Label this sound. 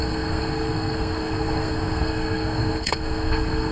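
computer mouse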